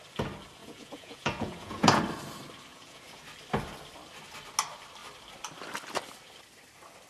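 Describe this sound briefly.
Irregular knocks, clicks and light metal clanks as a steel-tube farm gate is handled and a slide-bolt latch is fitted to its post.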